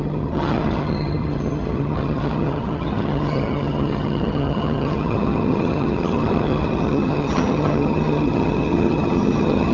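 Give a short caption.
New York City subway train running between stations, heard from inside the car: a loud, steady rumble of wheels on rail with a high-pitched wheel squeal that comes and goes.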